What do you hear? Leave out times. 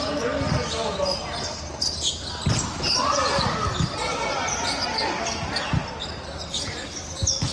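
Volleyball rally in a large echoing gym: the sharp slap of hands and arms striking the volleyball, several hits spread through the rally, under players' voices calling out.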